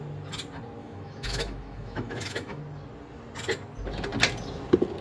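Irregular metallic clicks and clinks of hand tools working around a car's rear wheel hub and suspension, one every half second or so, the loudest about four seconds in.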